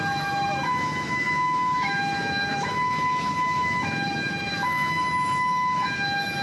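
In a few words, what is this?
siren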